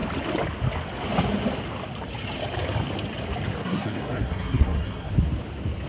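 Seawater lapping and sloshing against shoreline boulders, with low wind buffeting on the microphone.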